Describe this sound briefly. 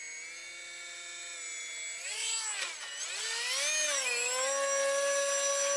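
RC seaplane's motor and propeller whining, a high whine like a dental drill.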